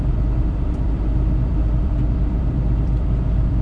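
Truck engine and road noise heard from inside the cab while cruising: a steady low rumble, the truck running unladen.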